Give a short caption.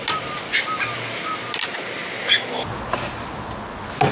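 Small birds chirping and twittering, with several sharp clicks and knocks.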